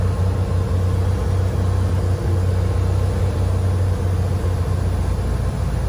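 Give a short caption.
Single-engine propeller airplane's piston engine and propeller droning steadily in the cabin on a landing approach.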